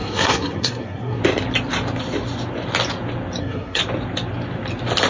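Sparse light clicks and crackles, about one a second, as a plastic pouch of crunchy roasted chickpeas is handled; a faint steady low hum underneath.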